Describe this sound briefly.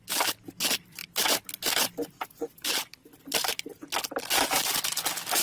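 A thin plastic bag crinkling and rustling as gloved hands handle it, with scattered small taps and clicks.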